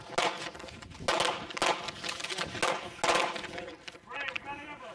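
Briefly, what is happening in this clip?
Gunfire.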